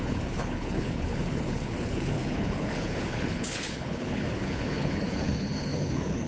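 Moving train heard from inside the carriage: a steady rumble of wheels on track, with a short rush of noise just before four seconds as it passes under a bridge, and a faint high whine about four and a half seconds in.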